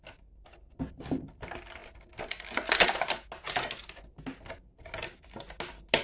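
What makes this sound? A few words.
plastic packaging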